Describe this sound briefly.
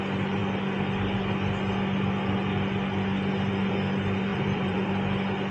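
A steady, even hum with a constant hiss underneath, unchanging throughout.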